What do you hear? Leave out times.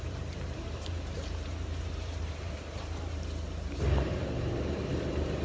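Boat engine running steadily with a low hum, heard from on board over a light rush of wind and water.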